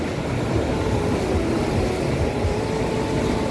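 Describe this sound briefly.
Lake Ontario surf: choppy waves breaking and washing up a sandy beach in a steady rushing noise, with wind rumbling on the microphone.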